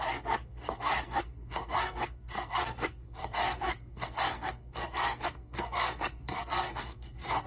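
Kitchen knife slicing a red bell pepper into strips on a wooden cutting board: a steady run of rasping cuts, two or three a second, each blade stroke crunching through the skin and scraping the board, with a sharp knock right at the start.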